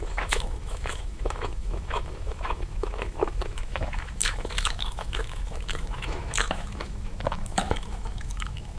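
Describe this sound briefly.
Close-miked chewing of a mouthful of stir-fried rice vermicelli with fried tofu: a steady run of small wet mouth clicks and crunches, picked up by a clip-on microphone.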